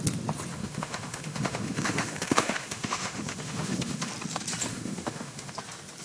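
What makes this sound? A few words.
horse hooves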